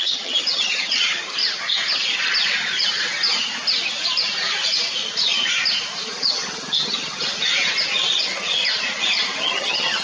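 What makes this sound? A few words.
bird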